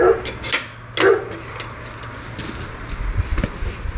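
A few light metal clinks and knocks in the first second or so as the steel drawbar hitch of a 1957 Bolens garden tractor is moved by hand on its pivot and its flip-up locking piece is worked, then a few fainter knocks near the end.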